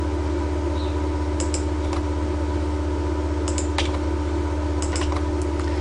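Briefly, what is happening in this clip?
Computer mouse clicks and keyboard key presses, scattered and often in quick pairs, as lines are selected and deleted, over a steady low electrical hum.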